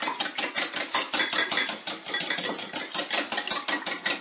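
Wire whisk beating eggs and half-and-half in a glass mixing bowl, its wires clicking against the glass in a rapid, even rhythm.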